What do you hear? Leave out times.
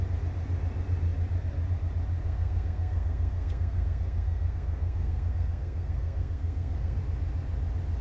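Volkswagen Bus engine idling steadily: an even, low-pitched running with a fine regular pulse that holds unchanged throughout.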